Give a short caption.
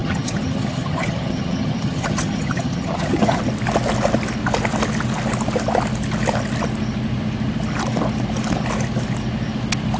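Boston terrier puppy pawing, biting and splashing in a shallow mud puddle.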